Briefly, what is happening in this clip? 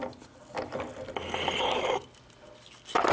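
Metal clanks and knocks from handling tools and the workpiece at a milling machine, several sharp strikes in quick groups.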